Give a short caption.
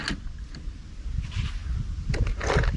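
A car whooshing off.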